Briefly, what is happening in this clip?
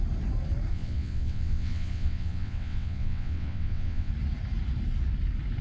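Wind buffeting the microphone in a steady low rumble, mixed with the running noise of a vehicle driving along a wet road.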